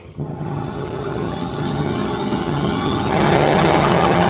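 A click, then a stand mixer's electric motor starting and running steadily as its beater mixes the dissolved gelatine mixture into beaten cream cheese. About three seconds in it steps up to a louder, rougher sound.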